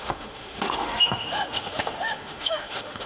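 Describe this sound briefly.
Tennis rally on a hard court.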